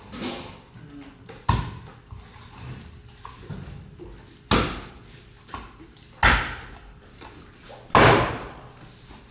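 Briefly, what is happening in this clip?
A large cleaver chopping through a giant rohu fish onto a wooden chopping block.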